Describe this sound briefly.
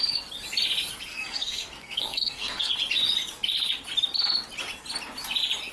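Domestic canaries chirping and calling.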